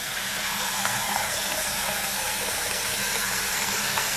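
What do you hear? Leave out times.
Tap water running in a steady stream into a metal pot as it fills.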